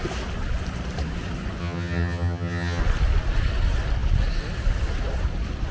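Wind buffeting the camera microphone, a low rumble that grows stronger about halfway through.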